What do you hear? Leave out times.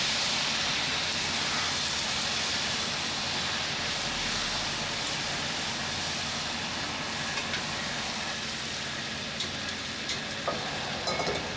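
Squid teeth deep-frying in a wok of hot oil.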